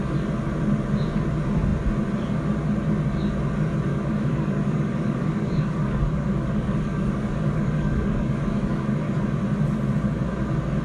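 Camera drone's propellers humming steadily as it hovers, a constant low buzz with a few steady tones.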